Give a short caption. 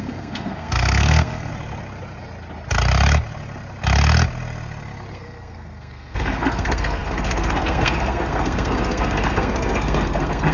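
Tractor diesel engine.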